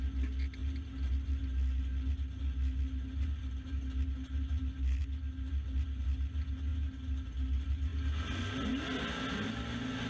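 Drag car engine idling with a heavy, uneven rumble, then about eight seconds in it revs up and holds high as the wet rear slicks break loose and spin in a burnout.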